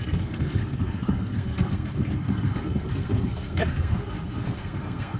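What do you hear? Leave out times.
A boat under way, its engine running with a steady low hum under a constant rush of wind and water.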